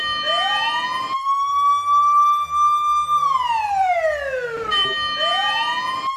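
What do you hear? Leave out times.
Fire engine siren wailing in a steady cycle.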